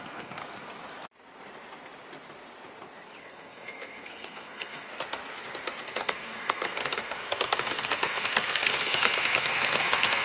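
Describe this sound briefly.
Bachmann OO gauge Class 90 model locomotive and its coaches running along model railway track: a steady whirring rush of motor and wheels with dense rapid clicking, swelling as the train nears.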